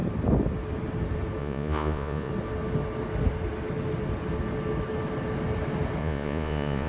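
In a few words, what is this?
jet engine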